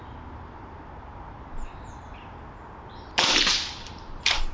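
Remington Vought regulated PCP air rifle being shot and recocked: a sharp discharge about three and a half seconds in, then quick clacks of its large bolt action being worked near the end.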